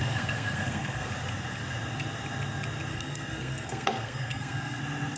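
A steady low hum, with light clicks of small metal parts being handled inside an open diesel injection pump housing, and a sharper click about four seconds in.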